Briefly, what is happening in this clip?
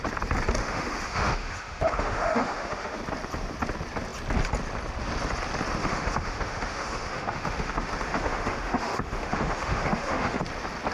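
Mountain bike riding down a rough dirt trail: tyres running over dirt and stones and the bike rattling, with a few sharp knocks along the way.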